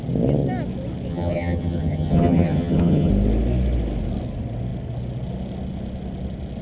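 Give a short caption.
A car engine idling steadily, with brief indistinct voices. Two short low rumbles.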